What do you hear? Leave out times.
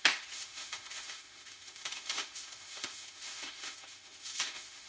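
Packaging wrap crinkling and rustling as it is pulled off the handle of an upright vacuum cleaner, with scattered sharp crackles.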